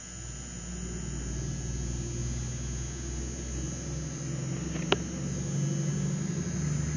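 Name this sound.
rumble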